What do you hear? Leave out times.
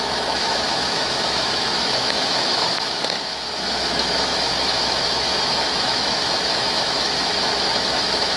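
2001 Chrysler Town and Country's 3.3-litre V6 engine running steadily at idle, with a steady high-pitched hiss over the engine note.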